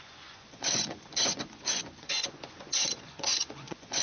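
Ratchet wrench clicking in short repeated strokes, about two a second, starting about half a second in, as a nut is run down while a strut/shock absorber is refitted.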